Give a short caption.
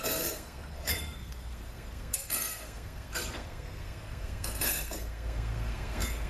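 Steel clutch plates and friction discs clinking as they are dropped and stacked by hand into the direct clutch drum of a Chrysler 62TE automatic transmission. It makes a long run of sharp, irregular metallic clicks and clinks.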